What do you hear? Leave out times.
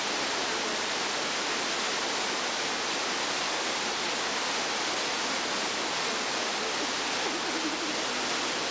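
Steady rush of Dunn's River Falls, water cascading down its rock terraces.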